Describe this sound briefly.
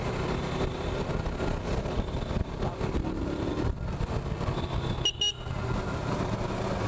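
Motorcycle engine running as the bike rides along.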